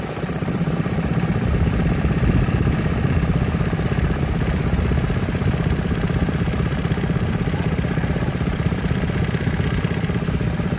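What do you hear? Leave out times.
Small engine running steadily with an even hum.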